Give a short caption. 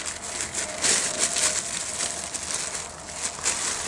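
Plastic bag and baking paper crinkling and rustling as hands toss red mullet in flour inside the bag.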